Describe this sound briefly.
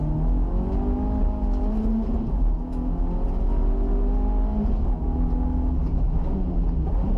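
BMW E30 318is's four-cylinder engine from inside the cabin, driven hard through the gears: the revs climb.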